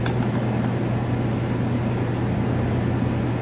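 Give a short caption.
Aquarium filter pump running: a steady low hum under an even hiss.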